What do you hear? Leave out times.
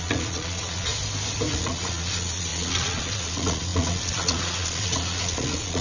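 Sliced onions, ginger, garlic and green chillies sizzling in oil in a nonstick pot while a wooden spatula stirs them, with a steady frying hiss and a few soft scrapes and taps of the spatula against the pan.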